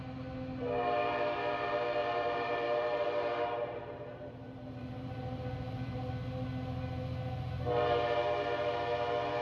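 Horn of an EMD SD40 diesel locomotive sounding two long blasts for a grade crossing, a chord of several steady notes, over a steady low rumble.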